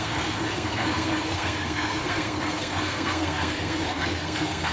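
Water buffalo being hand-milked: streams of milk squirting into a metal pail, over a steady hiss.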